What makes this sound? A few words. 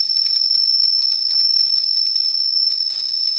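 steam whistle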